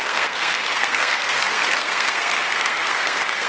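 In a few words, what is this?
applause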